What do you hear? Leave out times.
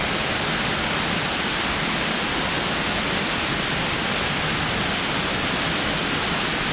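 Steady, even background hiss with no distinct sounds in it.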